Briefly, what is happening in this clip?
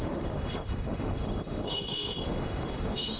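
Motorcycle riding along a road, with wind rushing over the microphone and a steady low engine and road rumble.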